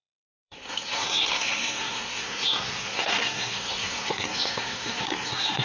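Backyard birds chirping and calling in short, scattered calls, with a few sharp, irregular knocks from carpenters hammering in the background.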